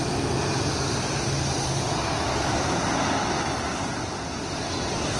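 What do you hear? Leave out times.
Jet engines of fighter aircraft taxiing on the runway.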